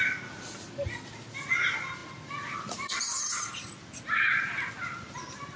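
Short, high-pitched animal calls, repeated four or five times, with a loud crackling rustle about two and a half seconds in.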